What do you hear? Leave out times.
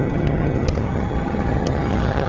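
Suzuki SV650S V-twin engine winding down under hard braking.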